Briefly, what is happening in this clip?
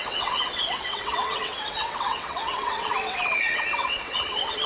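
A chorus of wild birds calling and singing together.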